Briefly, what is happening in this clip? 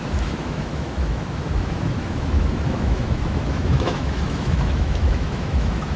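Sea surf washing steadily against a rocky shoreline, with wind buffeting the microphone as an uneven low rumble.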